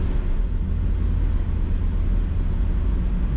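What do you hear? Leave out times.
A car being driven, heard from inside: a steady low rumble of road and engine noise.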